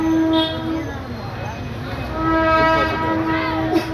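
A steady, pitched horn tone sounds twice, first for about a second and then for about a second and a half, over a murmur of crowd chatter.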